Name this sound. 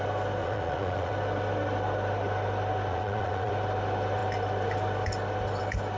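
lathe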